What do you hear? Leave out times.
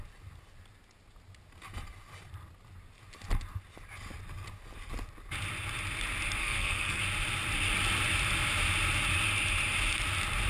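Skis sliding over packed snow on a downhill run.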